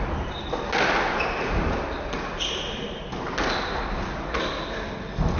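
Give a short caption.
Squash rally.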